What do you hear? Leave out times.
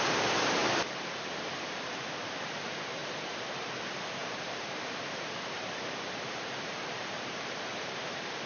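Steady rush of flowing water.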